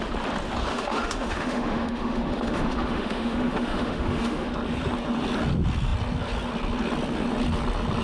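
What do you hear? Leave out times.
Mountain bike riding down a dry dirt trail: tyre rolling noise and wind on the microphone, with a steady low hum and several heavy thumps as the bike hits bumps.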